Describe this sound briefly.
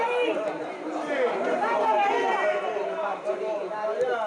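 Many voices shouting and talking over one another at a football match.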